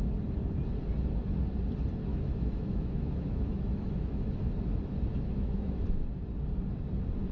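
Steady low rumble and hum of an airliner's cabin while the plane rolls on the ground: jet engines at low power and wheels on the pavement, heard from inside the cabin.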